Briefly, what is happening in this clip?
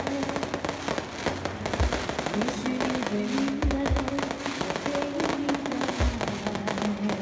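Aerial fireworks crackling densely and without a break.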